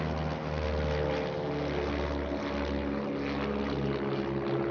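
Two radio-control model biplanes flying overhead together, their engines and propellers droning as several overlapping tones that drift slowly in pitch.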